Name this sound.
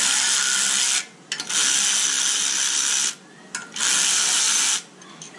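cordless drill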